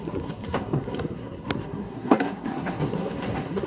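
Plastic pedal boat under way: a steady churning rumble with irregular clicks and knocks from the pedal-driven paddle wheel.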